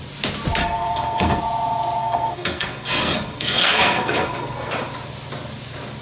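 An oven being opened and a stoneware baking pan slid out, with a loud scraping rush about four seconds in and small knocks around it. A steady two-note hum sounds for about two seconds near the start.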